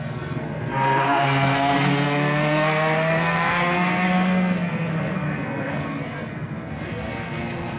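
A racing kart's engine passes close by: loud from about half a second in, its note shifting as it goes, then fading over the next few seconds. Under it is a steady engine hum.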